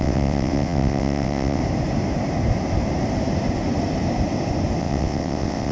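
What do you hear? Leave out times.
Baltic Sea surf breaking and washing up a sandy beach: a steady, unbroken wash of noise.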